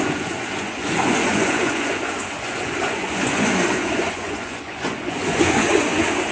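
Small sea waves washing and lapping around pier pilings and along the sandy shore, a steady wash of water with no clear single splashes. The sound drops out completely for a moment just after seven seconds.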